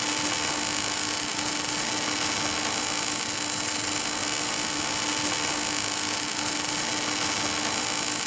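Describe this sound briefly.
Welding arc of an HK-11W automatic pipe-welding tractor running continuously along a steel pipe joint. It makes a steady hiss over a constant low hum, with no breaks or changes.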